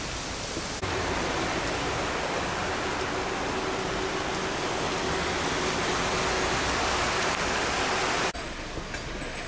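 Heavy rain falling on flooded streets: a steady hiss that jumps louder about a second in and drops back abruptly near the end.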